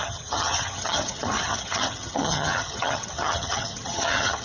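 Wooden spatula stirring semolina roasted in ghee, with chopped nuts, in a frying pan: a quick series of scrapes against the pan, about two or three a second, over the sizzle of the hot ghee.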